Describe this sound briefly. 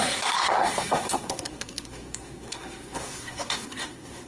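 Screwdriver tip clicking and scraping irregularly on a terminal screw of a plastic fire alarm mounting bracket as a wire lead is screwed down; the driver is not biting this type of screw well.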